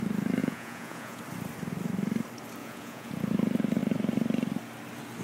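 Amur leopard purring in a steady rhythm, phrases of about a second that alternate louder and softer with its breaths out and in.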